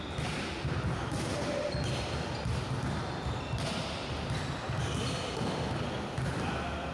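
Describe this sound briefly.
Balls bouncing on a hard court floor, many irregular thuds overlapping, with a few short high squeaks.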